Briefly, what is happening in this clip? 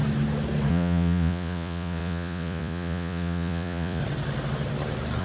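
Sherp amphibious ATV's diesel engine running steadily under load as its big low-pressure tyres churn through shallow water, with constant splashing and sloshing.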